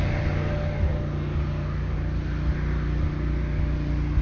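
A steady low mechanical hum, like an engine running at a constant speed, with a few faint knocks.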